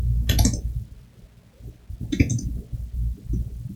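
Computer keyboard keys clicking faintly in short runs of typing, with a pause between them.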